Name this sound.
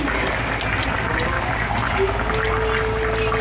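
boiling broth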